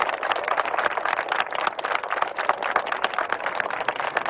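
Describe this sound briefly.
A crowd applauding: many hands clapping in a dense, steady patter.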